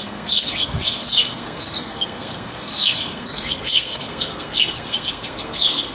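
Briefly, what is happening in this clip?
Wild birds chirping busily: quick runs of short, high chirps with brief pauses between the runs.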